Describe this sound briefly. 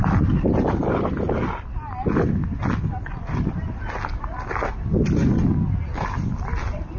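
Wind rumbling on the microphone, with other people talking nearby and footsteps on desert gravel.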